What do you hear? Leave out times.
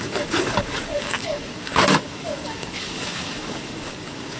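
Gloved hands handling a stainless bee smoker and a packet on a galvanised metal hive lid.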